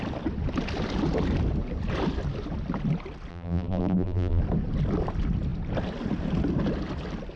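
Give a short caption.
Wind buffeting the microphone of a jetski drifting on open sea, with water slapping against the hull and scattered knocks and clicks.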